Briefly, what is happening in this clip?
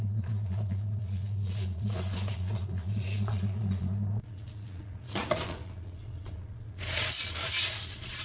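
Water in a ceramic bathroom sink as gloved hands rinse LECA clay pebbles, over a steady low hum.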